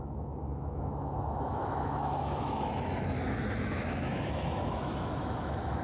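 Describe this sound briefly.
Road traffic.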